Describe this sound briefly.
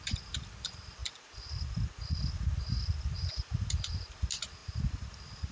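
Computer keyboard typing: irregular, unhurried key clicks with dull low thuds under them as a command is typed.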